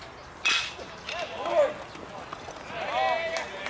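A metal baseball bat strikes a pitched ball with one sharp, ringing ping about two-thirds of a second in. Shouted calls from players follow, once shortly after the hit and again near the end.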